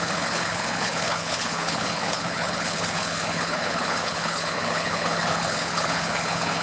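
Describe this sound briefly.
New Holland 8360 tractor's diesel engine running steadily at working revs, driving a hedge-cutter flail head with a constant whirring hiss.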